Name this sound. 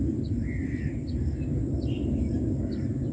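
airliner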